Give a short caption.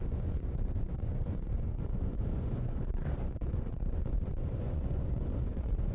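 Wind roaring on the microphone while riding a Yamaha Aerox 155 scooter, its single-cylinder engine running steadily underneath.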